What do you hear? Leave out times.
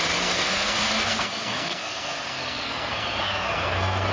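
Turbine-engined pulling tractor making a pull.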